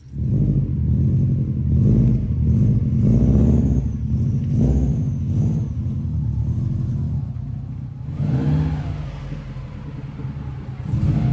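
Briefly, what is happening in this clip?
Subaru EJ20 flat-four engine, whose head gaskets have blown, running and being revved.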